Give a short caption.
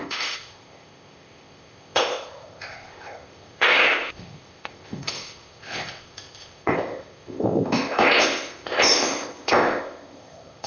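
Metal hand tools and compact-router parts knocking and clinking as the router is taken apart: the plunge base comes off and a pair of spanners work on the collet nut.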